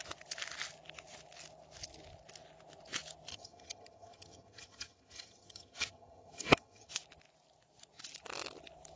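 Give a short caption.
Soft slime and foam clay being pulled apart and squeezed by hand, making sticky crackling and tearing sounds.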